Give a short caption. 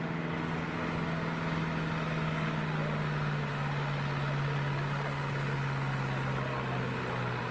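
Ford 6610 tractor's turbocharged four-cylinder diesel running steadily at low revs.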